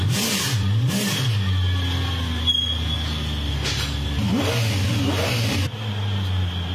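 Mercedes-Benz E55 AMG's supercharged V8 running: revved three times in quick succession, then idling, with one more rise and fall about four and a half seconds in. The engine is switched off shortly before the end.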